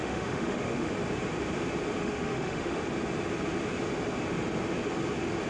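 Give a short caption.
Film printing machine running a plastic web over its rollers: a steady mechanical drone with a thin high whine above it.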